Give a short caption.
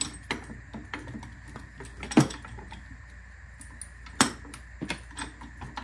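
Metal clinks and knocks of a strut spring compressor being hooked onto a rear coil spring, irregular and scattered.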